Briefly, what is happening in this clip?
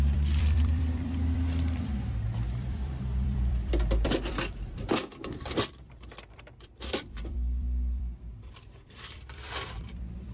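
Keys jangling, with clicks and rattles of a vending machine's metal door and bill-validator cash box being opened and handled, over a steady low rumble.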